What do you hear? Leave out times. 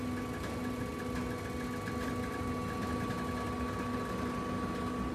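Automatic horizontal hydraulic baler running: a steady machine hum and whine.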